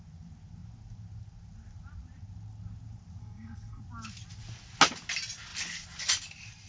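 A handful of sharp clicks and knocks, the loudest about four and a half seconds in, over a steady low hum.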